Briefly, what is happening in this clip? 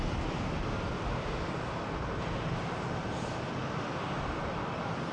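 Boeing 737-800's CFM56 turbofan engines running steadily at low taxi power, an even jet noise with faint high tones coming and going.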